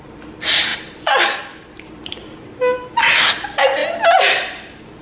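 A woman crying and whimpering, eyes stinging from cut onion: a sharp gasp about half a second in, a short falling wail, then a run of louder sobbing cries in the second half.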